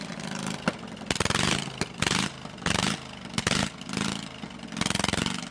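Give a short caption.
A 22.5 hp Kohler Command V-twin with no exhaust fitted, running very loud in a garden tractor.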